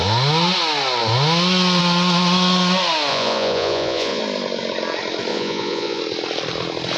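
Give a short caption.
Two-stroke chainsaw revved in two short bursts.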